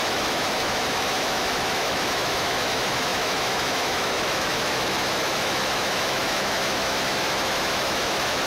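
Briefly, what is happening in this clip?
Jawa motorcycle engine running steadily while riding on the open road, its pitch drifting slowly up and down, under a loud, even rush of wind and road noise.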